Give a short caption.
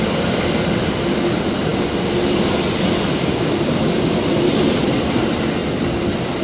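Freight train of double-deck car-carrier wagons rolling past.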